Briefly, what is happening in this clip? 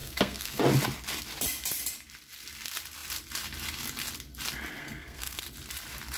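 Plastic bubble wrap crinkling and rustling as it is handled and pulled off a small bottle and applicator pad, with many sharp crackles.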